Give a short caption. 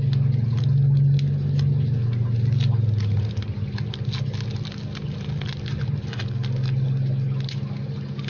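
Paper and packing tape crinkling and crackling in short, irregular rustles as the wrapping is peeled and torn by hand, over a steady low hum.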